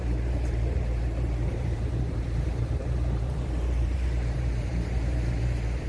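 Small motorboat's engine running steadily under way: a constant low hum with the rush of the ride over it.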